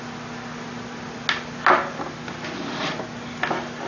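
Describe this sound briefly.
Handling noise as a small plastic 12V cigarette-socket adapter cable is taken out of a storage case and set down on a table: a few sharp clicks and knocks.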